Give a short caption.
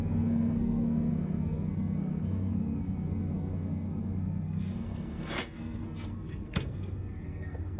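Mack diesel engine of a 1973 Mack T-600 truck idling steadily.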